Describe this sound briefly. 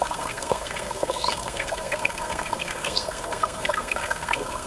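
River water trickling and splashing steadily at the bank.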